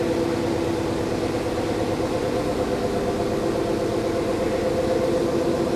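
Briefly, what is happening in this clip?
Intercity passenger train running, heard from inside a carriage.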